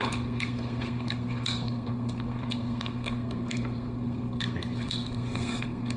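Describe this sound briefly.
Chewing fried chicken.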